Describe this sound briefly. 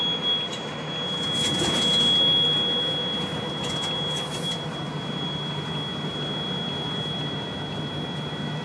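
Motorhome alarm sounding a steady high-pitched tone over engine and road noise inside the moving motorhome's cab.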